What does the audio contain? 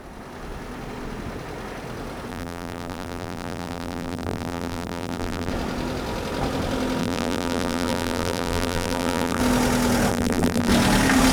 Sound effects > Vehicles
Light farming truck passing on dirt road
road, car, dirt, driving, vehicle, truck, passing